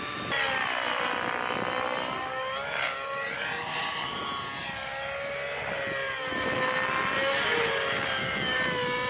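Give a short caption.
Radio-controlled helicopter's motor and main rotor running in flight, a pitched whine with several overtones.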